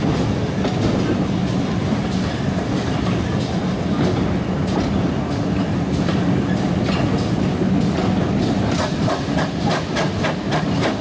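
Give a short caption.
Steam-hauled train's coaches running along the track, heard from an open carriage window: a steady rumble.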